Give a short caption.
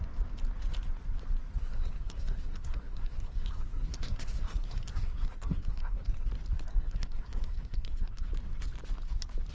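Rapid, rhythmic knocking and rubbing from a camera harness on a walking dog: its paw steps and the mount jostling on its back, over a low rumble.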